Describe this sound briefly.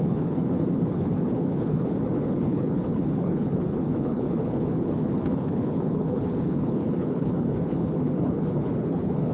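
Steady cabin drone of an Air Arabia Airbus A320-family airliner in flight, heard from a window seat: engine noise and rushing air, low and even throughout.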